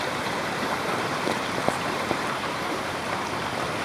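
Steady rush of flowing creek water, with a few faint clicks near the middle.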